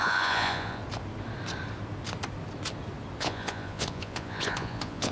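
A young woman sighs once, a breathy exhale. It is followed by a run of light, irregular clicks or taps, about two or three a second.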